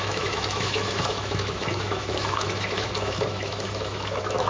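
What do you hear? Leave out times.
Warm water poured from a kettle in a steady stream into an empty metal cooking pot, splashing against the metal.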